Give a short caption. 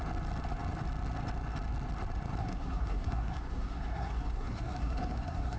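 Steady road noise from a moving vehicle: engine drone and heavy wind rumble with a steady mid-pitched hum, unchanging in level.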